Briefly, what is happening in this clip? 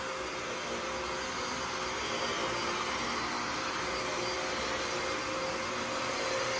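Upright PowerGlide Pet vacuum cleaner running on carpet: a steady motor hum with a constant tone, pushed back and forth over the pile.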